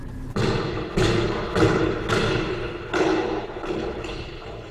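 Recorded basketball bounces played back as a sound sample: about seven uneven thuds, each with a short ring after it.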